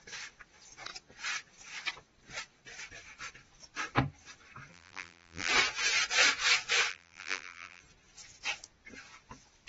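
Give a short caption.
Gloved hands kneading a soft yeast dough for poğaça in a glass bowl: faint, irregular squishing and rubbing strokes.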